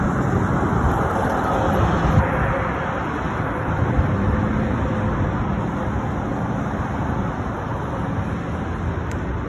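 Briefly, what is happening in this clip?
Road traffic: cars driving past on a multi-lane street, a steady tyre-and-engine rush.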